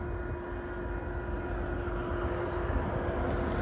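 Distant freight train approaching: a low rumble with one faint steady horn note held over it, slowly growing louder.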